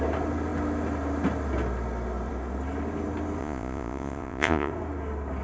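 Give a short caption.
Wheeled excavator's diesel engine running under hydraulic load, its pitch rising and falling as the boom and bucket work. A few sharp clanks and knocks come from the bucket and stones.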